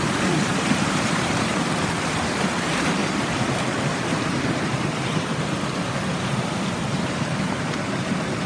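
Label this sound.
waterfall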